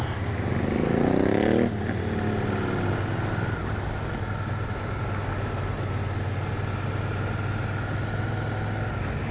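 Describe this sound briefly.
Motorcycle engine running steadily at low road speed, heard from on board with road and wind noise.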